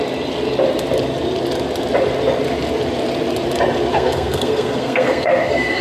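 Lionel O-gauge Union Pacific passenger cars rolling past on model track: a steady rumble of the wheels with irregular clicks and clacks over the rail joints, a few stronger clacks a little after four and a half seconds in, and a thin high squeal near the end.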